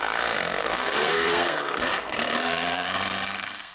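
Kawasaki KX85 two-stroke dirt bike revving as it pulls away, its engine note rising and falling several times and fading out near the end.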